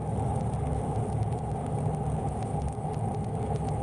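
Stick welding arc of a 3/32-inch E7018 electrode running a fill pass on steel pipe: a steady crackle with many fine pops.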